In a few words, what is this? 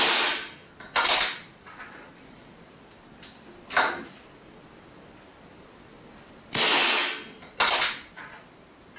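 air rifle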